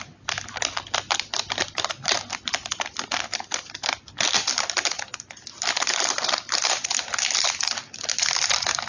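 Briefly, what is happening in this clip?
Shiny foil candy sachet crinkling and tearing open between the fingers. It comes in spells of dense crackling.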